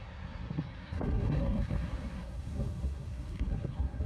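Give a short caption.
Wind buffeting the microphone.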